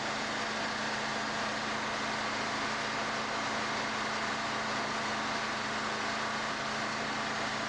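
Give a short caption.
Circular sawmill's engine and spinning head saw running steadily: an even mechanical hum with a constant low tone and no change in level.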